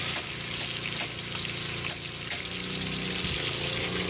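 Food frying in hot oil: a steady sizzling hiss, with a low hum underneath and a few light clicks.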